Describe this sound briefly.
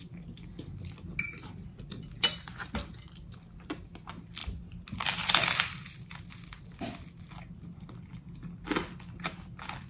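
Close-miked eating.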